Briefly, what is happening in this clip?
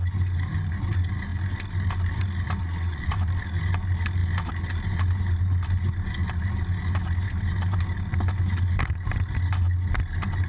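Steady low rumble of a bicycle rolling on a street, tyre and road vibration and wind picked up by a bike-mounted action camera, with scattered small clicks and knocks from bumps.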